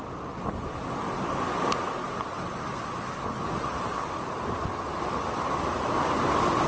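Hurricane-force wind and driving rain blowing steadily, with wind buffeting the phone's microphone, growing a little louder toward the end.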